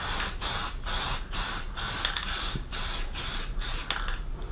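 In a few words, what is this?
spray can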